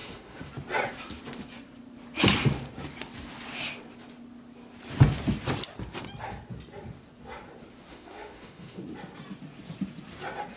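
A bullmastiff playing boisterously, its dog sounds scattered through, with two loud sudden thumps about two and five seconds in.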